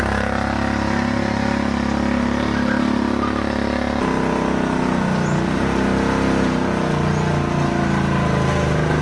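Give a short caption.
Honda Beat automatic scooter engine driving a small homemade Jeep, running steadily under way while towing a trailer.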